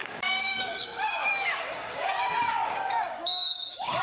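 Indoor basketball game sound: a ball bouncing on a hardwood court amid many short, sharp sneaker squeaks, with voices in the gym.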